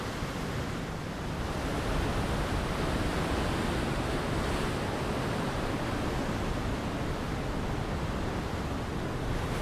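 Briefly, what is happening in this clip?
Tasman Sea surf breaking and churning.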